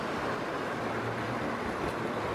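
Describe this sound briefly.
Lionel electric toy trains running on three-rail tubular metal track, a steady whir of wheels and motors as the cars pass close by.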